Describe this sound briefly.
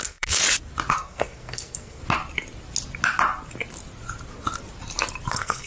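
Close-miked chewing and crunching of food.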